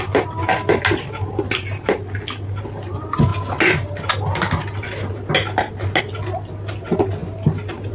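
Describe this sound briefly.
Forks clinking and scraping against dinner plates while eating noodles.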